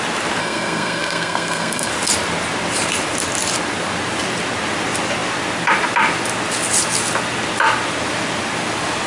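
Light clicks, taps and scraping as cut-out pieces are pried free from a freshly milled plate and lifted off the CNC mill's bed among the chips. A pair of sharper clicks comes about two-thirds of the way in, and a louder single click near the end.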